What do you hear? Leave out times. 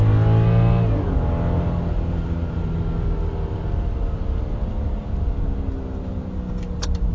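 BMW 535i F10's turbocharged 3.0-litre straight-six heard from inside the cabin under acceleration.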